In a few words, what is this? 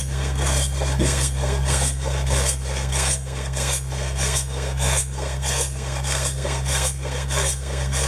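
hand saw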